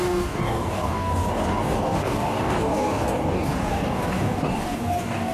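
Keikyu New 1000 series train's Toyo hybrid SiC VVVF inverter whining under the car floor, its tones slowly falling in pitch as the train slows for the next station, over steady wheel-and-rail rumble with a few rail-joint clicks.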